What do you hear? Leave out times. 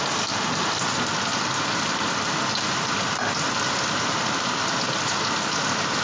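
Sliced onions sizzling steadily in hot oil in a frying pan as they cook down toward golden.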